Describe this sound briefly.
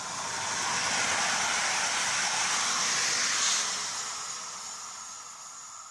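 Electric multiple unit passing through the station at speed without stopping.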